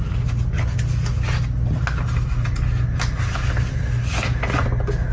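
Paper rustling and scraping as printed card sheets are slid back into a kraft paper envelope: a run of small, irregular rustles over a steady low hum.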